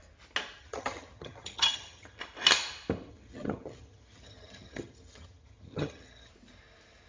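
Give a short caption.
Metal parts and tools clinking and clattering as a Peugeot Vivacity 3 scooter engine's crankcase and crankshaft are handled on the bench.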